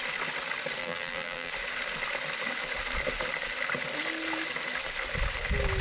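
Tilapia fillets frying in a hot pan, a steady sizzle, with a few low bumps near the end.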